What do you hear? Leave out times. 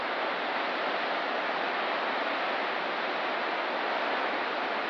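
Ocean surf: a steady, even rushing wash of the sea, with no separate wave breaks standing out.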